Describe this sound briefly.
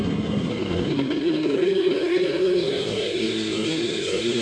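Pro Stock 4x4 pulling truck's engine revving up at the launch.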